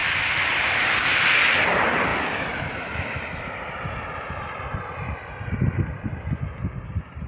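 A vehicle passing close by on the road, its rushing tyre and engine noise swelling to a peak about one and a half seconds in and then fading away. Wind buffets the microphone near the end.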